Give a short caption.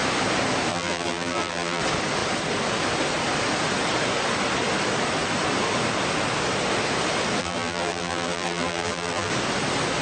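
Fish-processing line running: conveyors and machinery with water, heard as a steady, even rushing noise.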